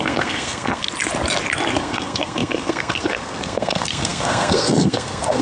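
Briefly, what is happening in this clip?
Close-miked mouth sounds of a person eating braised pork trotter dipped in chili oil: biting and chewing, with a dense, irregular run of small clicks and smacks.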